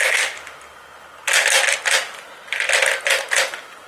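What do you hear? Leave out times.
Plastic 3x3 Rubik's Cube being turned by hand: quick runs of clicking, clacking layer turns in six short bursts, with brief pauses between them.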